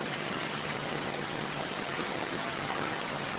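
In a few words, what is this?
river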